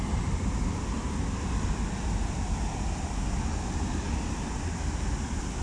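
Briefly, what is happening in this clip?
Okere Falls on the Kaituna River: a steady, unbroken rush of white water.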